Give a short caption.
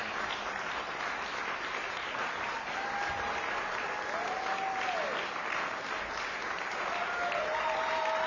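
Audience applauding: steady clapping that carries on without a break.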